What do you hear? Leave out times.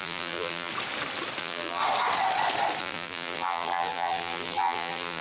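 Steady heavy rain falling on floodwater.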